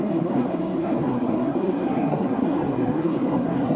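Steady cabin noise of a Ryanair Boeing 737 after take-off, heard from inside the cabin: a constant low drone of the jet engines with rushing airflow over it.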